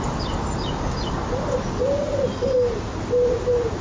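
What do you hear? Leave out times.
Common wood pigeon (Columba palumbus) singing.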